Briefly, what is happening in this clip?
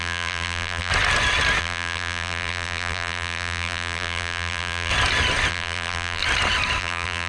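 Electric motor and gearbox of a Tamiya Wild Willy II RC car whining as it drives, heard through a camera mounted on the car.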